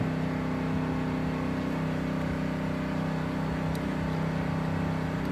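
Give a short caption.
A steady low hum from a nearby running machine, with a few faint metallic clicks as a wrench works the positive terminal of a car battery.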